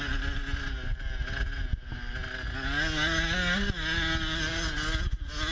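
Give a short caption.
Dirt bike engine under hard throttle, heard from the bike itself. Its pitch climbs and drops again and again as the rider accelerates, shifts and eases off.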